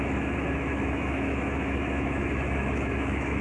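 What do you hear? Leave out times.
Steady hum and rushing air of a large cooling fan running.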